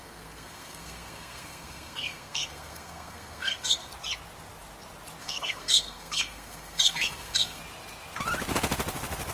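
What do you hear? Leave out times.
Common mynas calling in short scattered chirps and clicks.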